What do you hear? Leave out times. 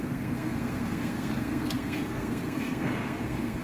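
Steady rushing noise of a commercial gas wok burner running at full flame, with a few light clicks of the metal spatula against the carbon-steel wok as the vermicelli is stir-fried.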